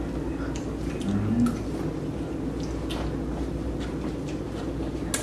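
Close-up eating sounds of spicy instant ramen noodles: short wet slurps and sucking sounds from forkfuls of noodles, with a brief low hum about one and a half seconds in and a sharp click near the end.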